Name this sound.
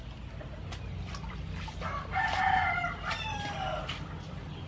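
rooster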